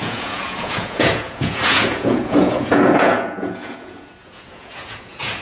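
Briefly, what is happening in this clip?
Hollow plastic clunks and knocks from a wheeled plastic waste bin and a cut-down bin section on wheels being handled.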